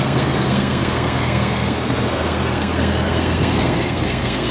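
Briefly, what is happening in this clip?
Engines of a line of vintage farm tractors running steadily as they drive past one after another, the engine note changing as each tractor goes by.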